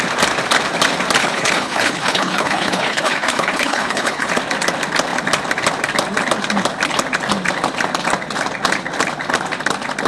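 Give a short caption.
Audience applauding: dense, steady clapping from many hands.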